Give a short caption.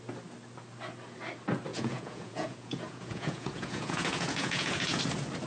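A dog scrambling about on a bed: scattered knocks and scuffles.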